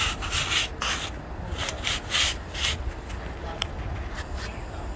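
Footsteps crunching on gravel railroad ballast, a few crunches a second, thinning out after about three seconds, over a low steady rumble.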